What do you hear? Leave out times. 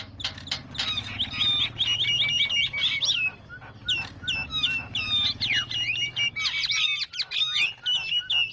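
Javan mynas chattering noisily, many harsh squawks, clicks and whistled calls overlapping without a break. This is a myna lure-call recording.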